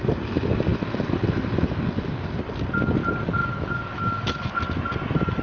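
Wind buffeting the microphone and tyre hiss of a bicycle riding on a wet road. About two and a half seconds in, a steady high-pitched tone with small breaks starts and keeps going.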